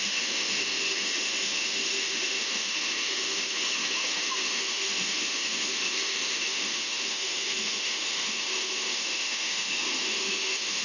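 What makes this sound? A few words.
band saw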